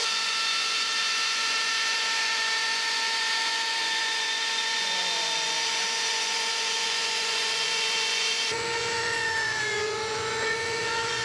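CNC router spindle whining steadily as it cuts a circle into a wood board, starting with a quick rising sweep. About eight and a half seconds in it gives way to a table-mounted router running as a round wooden blank is fed against the bit, its pitch sagging briefly under load.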